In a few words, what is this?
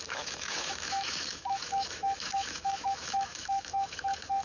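metal detector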